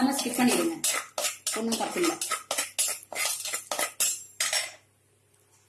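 Steel slotted spatula clinking and scraping against a clay cooking pot while stirring a tempering of seeds and dal in oil, in quick irregular strokes that stop about a second before the end.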